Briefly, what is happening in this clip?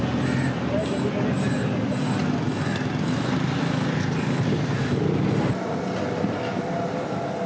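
A steady, loud, low mechanical drone that runs unbroken.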